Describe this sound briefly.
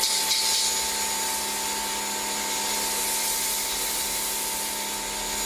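Pressure washer running and spraying through a Harbor Freight foam cannon with its knob opened three quarters of a turn: a steady whine over the hiss of the foam spray.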